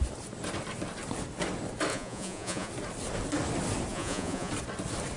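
Hands shaping a soft, wet teff sourdough dough into a round boule on a countertop: faint rubbing and handling noise with a few short, soft clicks, the clearest right at the start and others about one and a half and three and a half seconds in.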